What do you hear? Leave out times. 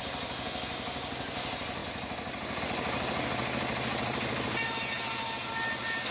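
Homemade bandsaw mill running steadily while its blade rips teak planks lengthwise into boards; a high cutting hiss rises and falls several times as planks pass through the blade.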